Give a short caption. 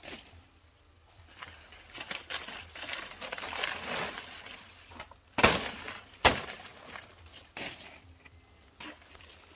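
Irregular sharp knocks and cracks.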